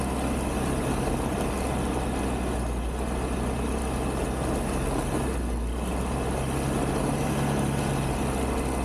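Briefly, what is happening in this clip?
ATV (quad) engine running steadily while being ridden, heard from the rider's seat, its sound dipping briefly a few times.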